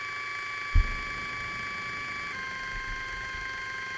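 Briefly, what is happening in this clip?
Aerosol spray can hissing as it sprays adhesive onto a socked foot.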